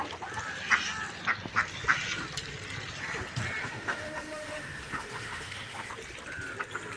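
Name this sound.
duck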